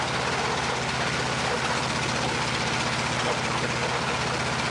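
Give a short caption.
Fairey Swordfish's Bristol Pegasus nine-cylinder radial engine running steadily, freshly restored, on its first engine run.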